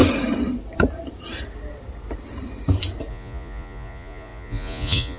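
A few light, sharp clicks and taps from handling small metal objects at a desk, the loudest about five seconds in, with a soft rustle of handling in the first second.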